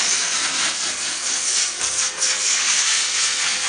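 High-velocity dog grooming dryer blowing a steady hiss of air through an Alaskan Malamute's thick double coat, blasting out loose undercoat. A faint steady tone joins the rush of air about two seconds in.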